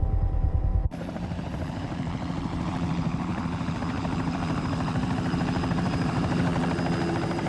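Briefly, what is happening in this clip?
Bell 206 JetRanger turbine helicopter running close by as it hovers and touches down: a steady high turbine whine over the engine and rotor noise.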